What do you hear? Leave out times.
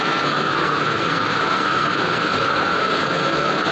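Steady mechanical drone of heavy-duty industrial sewing machines and their motors running on a bulk-bag sewing floor.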